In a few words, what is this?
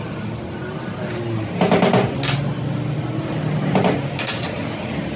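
metal clatter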